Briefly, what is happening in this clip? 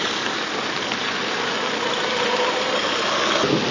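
Traffic on a rain-soaked street: a steady hiss of tyres on wet road and rain, with vehicle engines running underneath.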